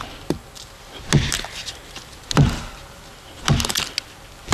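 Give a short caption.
A new Viking axe chopping into a tree, a long steady run of sharp strokes, each with a short thud.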